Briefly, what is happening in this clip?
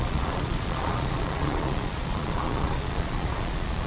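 Small electric quadcopter's motors and propellers running as it lifts off the ground, heard as a steady noisy rush with a low rumble and a thin steady high tone.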